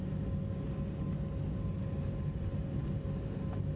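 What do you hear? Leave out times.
Cabin noise of an Embraer 190 taxiing after landing: a steady low rumble from its turbofan engines and the wheels rolling over the concrete taxiway, with a steady hum on top and a few faint knocks.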